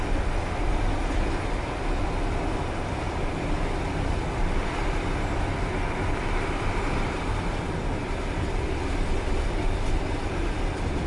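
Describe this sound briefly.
Passenger coach rolling slowly through a station: steady running noise of wheels on the rails and the coach's running gear, heard from inside at the window.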